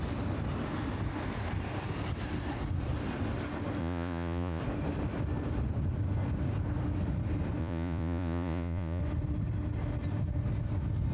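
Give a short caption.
Double-stack container train rolling past: a steady rumble and clatter of freight car wheels on the rail joints.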